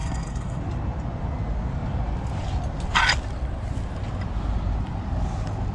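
Steady rumble of street traffic, with one short hiss about two and a half seconds in.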